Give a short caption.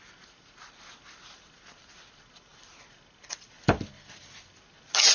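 Fabric scraps being handled and rustled on a felt work mat: soft, uneven rubbing.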